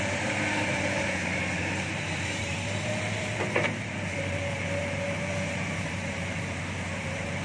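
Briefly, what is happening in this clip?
Heavy diesel machinery running steadily, an excavator close by with dump trucks working: a low, even engine drone with a higher whine that comes and goes.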